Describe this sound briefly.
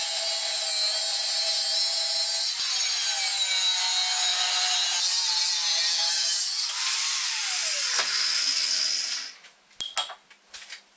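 Makita angle grinder with a thin cut-off disc cutting through steel bar held in a vise: a continuous high, rasping whine whose pitch wavers and sags as the disc bites.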